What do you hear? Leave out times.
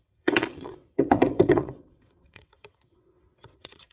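Small metal clicks and scrapes of a feeler gauge being slid into the valve clearance gap on a Honda SL100's tappet adjuster, while the 0.05 mm clearance is being set.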